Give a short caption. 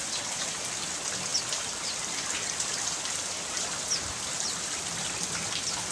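Steady rain falling, an even hiss with sharp, high drop ticks scattered all through it.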